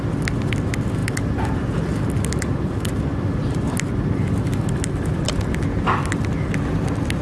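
Dwarf hamster nibbling a piece of food held in its paws: small, sharp crunching clicks at irregular intervals over a low steady background hiss.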